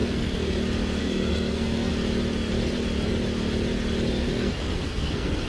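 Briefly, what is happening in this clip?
Off-road buggy's engine running loud and close while driving over a dirt track.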